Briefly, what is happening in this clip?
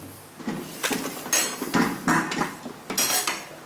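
Kitchen clatter: irregular knocks and clinks of plastic containers and utensils being handled beside a countertop blender that is not running.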